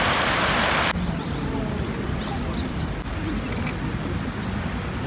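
Garden fountain jets splashing into a pool: an even hiss of falling water that cuts off suddenly about a second in, leaving a quieter outdoor background with a faint murmur.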